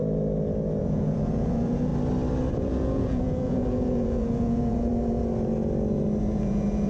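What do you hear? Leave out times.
Kawasaki Ninja 250R's parallel-twin engine heard from the rider's seat under riding load.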